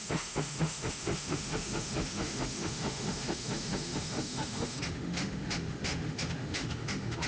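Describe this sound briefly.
Steam traction engine hissing loudly, with steam escaping low down by the cylinders, and a regular beat of its working.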